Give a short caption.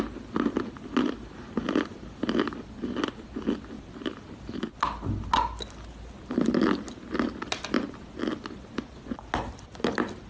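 A mouthful of Ural clay being bitten and chewed close to the microphone.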